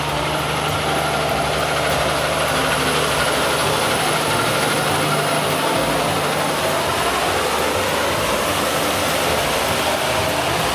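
Kenworth C509 logging truck with its Cummins X15 diesel driving along a wet road: a steady engine note under a hiss of tyres on the wet surface.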